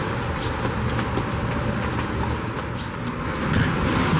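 Open-air ambience with a steady low rumble of wind noise on the microphone. A few short, high chirps come in about three and a half seconds in.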